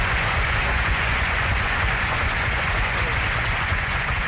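Tennis crowd applauding a won point, a steady dense clapping.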